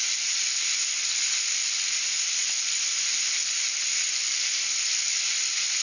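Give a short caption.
Pieces of wild boar meat sizzling in a frying pan: a steady, even hiss.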